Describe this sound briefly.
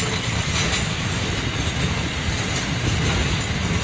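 Grain hopper wagons of a freight train rolling past close by: a steady rumble of steel wheels on the rail.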